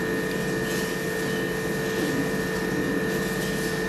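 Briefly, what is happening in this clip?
Steady mechanical hum of a household appliance running, with a few steady tones held unchanged throughout.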